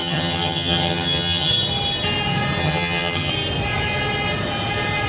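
Busy city street traffic: a steady rumble of engines and road noise, with vehicle horns sounding in long steady tones over it.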